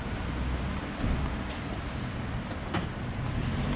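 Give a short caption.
Road traffic on a city street, with cars passing.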